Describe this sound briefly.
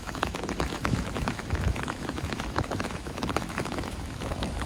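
Steady rain falling, an even hiss.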